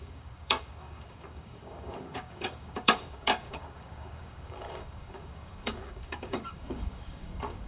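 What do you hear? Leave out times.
Irregular sharp metal clicks and clanks from hand work on a steel push-mower handle being taken off and swapped, over a steady low background rumble.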